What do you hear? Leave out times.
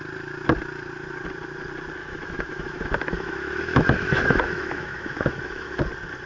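Dirt bike engine running at a fairly steady speed, with many sharp knocks and jolts scattered throughout.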